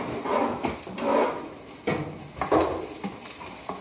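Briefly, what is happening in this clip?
A spatula scraping and knocking in a non-stick wok as chopped onion and tomato are stirred and sautéed, over a steady sizzle.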